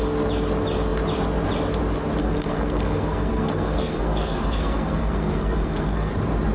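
Rabbits chewing leafy greens: faint, crisp nibbling clicks, most of them in the first few seconds. A rhythmic high chirping, about three a second, comes in short runs at the start and again about four seconds in.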